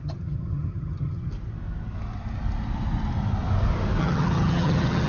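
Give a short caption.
A car passing by.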